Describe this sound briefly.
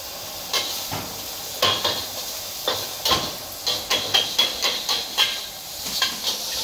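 Noodles sizzling and hissing in a wok over a high flame while a metal ladle and spatula clank rapidly against the pan as they are stir-fried.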